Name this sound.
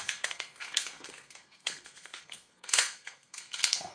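foil container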